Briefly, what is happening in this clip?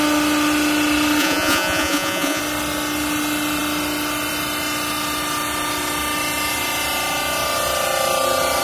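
Electric hydraulic power unit of a vertical clothes baler running with a steady, even hum. Three sharp knocks cut through it.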